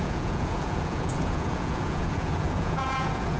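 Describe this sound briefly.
Steady rumble of lorry diesel engines and port traffic as trucks drive onto a ferry's loading ramp.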